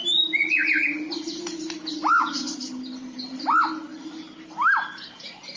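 A caged male white-rumped shama singing: loud, short whistled notes, each sweeping up and then down, coming about once a second.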